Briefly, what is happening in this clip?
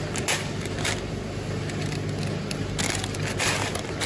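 Plastic film bag of packed rice crinkling and crackling as it is handled on a scale, with several sharp crackles, two of them loud. Under it runs a steady low machine hum.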